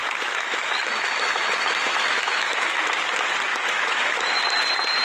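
Crowd clapping in steady applause, with two thin high steady tones held over it, one about half a second in and one near the end.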